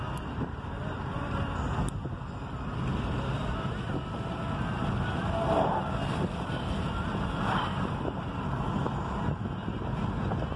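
Wind and road noise inside a moving car with a window down: a steady rush that swells louder twice past the middle.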